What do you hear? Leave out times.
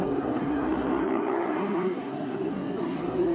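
Racing engines revving hard on a dirt track, their pitch climbing and falling over and over as the cars and speedway motorcycles power and slide through the corners.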